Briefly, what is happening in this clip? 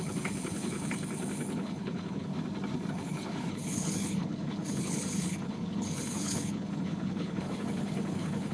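Myford ML7 lathe running with a steady hum, spinning a brass flywheel.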